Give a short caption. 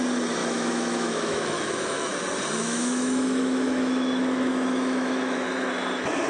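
Tata Hitachi TL340 wheel loader's diesel engine running hard at steady high revs, its pitch sagging briefly several times and recovering.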